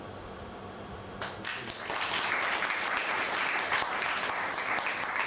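Audience applauding, beginning about one and a half seconds in.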